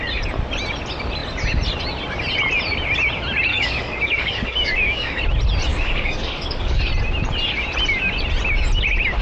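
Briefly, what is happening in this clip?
Dense, continuous chirping of many small birds, high-pitched and irregular, with faint low bumps now and then.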